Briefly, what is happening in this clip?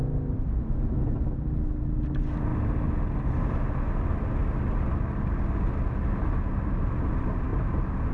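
Muffler-deleted exhaust of a Jaguar XF, heard from inside the cabin, its note following the throttle.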